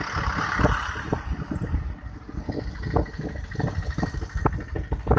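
Wind buffeting an open-air microphone in irregular thumps and gusts, with a hissing gust near the start.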